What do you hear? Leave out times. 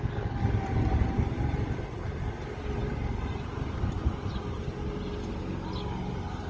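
Stryda 600S amphibious boat's engine running steadily as it drives on its wheels across tarmac, a low even hum.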